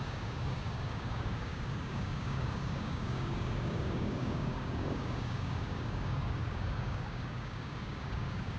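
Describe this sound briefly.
Steady vehicle road noise: a constant low rumble with a hiss over it.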